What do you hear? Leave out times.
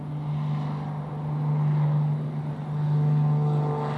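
Twin piston engines and propellers of a Beech G58 Baron running at rising power for the takeoff run, growing steadily louder.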